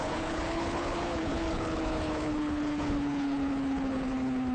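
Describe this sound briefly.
Suzuki GSX-R sportbike's inline-four engine under way at steady revs, heard loud from the bike itself with road and wind noise.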